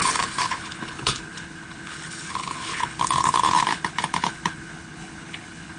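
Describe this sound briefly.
Small clicks and knocks of hard plastic being handled as a small plastic pulley is pressed onto a toy motor's shaft.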